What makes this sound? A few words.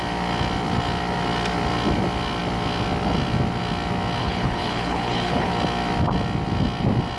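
condensing unit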